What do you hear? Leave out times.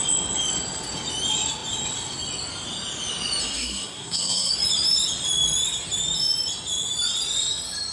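MBTA Orange Line subway train moving through an underground station, its steel wheels squealing high-pitched over a steady rumble. The squeal comes in two long stretches.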